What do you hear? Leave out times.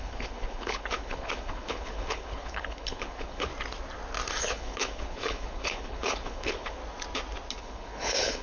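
Close-miked crunching and chewing of raw green vegetables, with many small crisp clicks.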